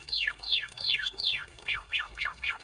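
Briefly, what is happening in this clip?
Javan pied starlings (jalak suren) calling in a cage.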